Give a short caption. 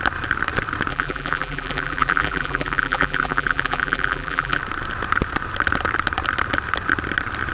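Steady rain, with many sharp drop ticks close to the microphone over an even hiss.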